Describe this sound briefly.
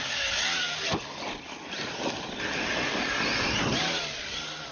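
Custom 6S electric RC rally car, built from Arrma Typhon and Senton parts, driving hard on dirt. Its motor whine rises and falls with the throttle over the noise of the tyres spraying dirt and gravel.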